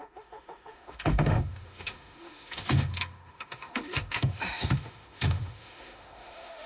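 Chickens clucking, broken by several loud thumps, about one, two and a half and five seconds in, with a quicker run of knocks between.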